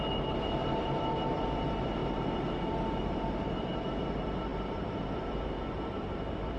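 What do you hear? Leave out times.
Freight wagons of a container train rolling past, their wheels squealing in several steady high tones over the rumble of the running gear.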